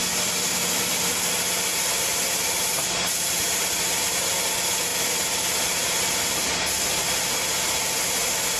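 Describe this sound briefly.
Automatic paint-spraying machine's air-atomising spray guns hissing steadily over a steady machine hum.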